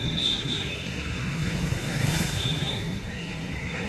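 Street traffic: a steady rumble of passing motorbikes and auto-rickshaws, swelling briefly a little past the middle as a vehicle goes by.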